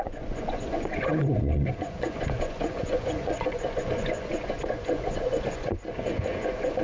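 Underwater noise picked up by a submerged camera: a steady hum of a boat engine carried through the water, with a fast, even high ticking about six times a second. There are a few low thumps, the biggest about one and a half seconds in.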